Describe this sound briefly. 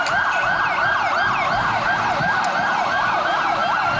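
Several emergency vehicle sirens.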